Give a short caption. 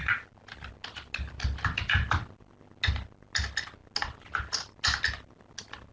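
Typing on a computer keyboard: sharp keystrokes in quick, irregular runs with short pauses between them.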